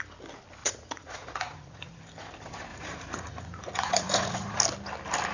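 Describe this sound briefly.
Tortilla chips being bitten and chewed.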